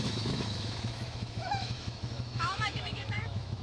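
Quad-bike (ATV) engine idling steadily, with a short burst of a high voice calling out near the end.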